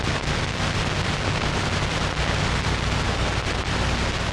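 Low, steady hiss and hum of an old film soundtrack, with a few faint clicks near the start and again later on.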